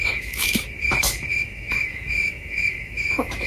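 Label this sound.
chirp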